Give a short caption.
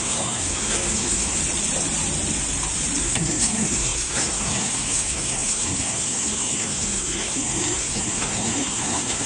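Steady rush of running water in a shallow fish tank, with splashing as a hand net is swept through the water among the fish.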